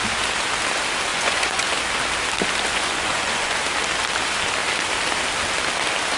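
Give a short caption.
Light drizzling rain falling steadily: an even hiss of rain with scattered sharp ticks of individual drops.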